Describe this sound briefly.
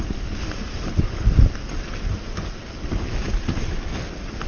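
Mountain bike riding fast down a dirt forest trail: tyres rolling and crunching over dirt and roots, and the bike rattling and knocking over bumps, with wind rushing on the microphone.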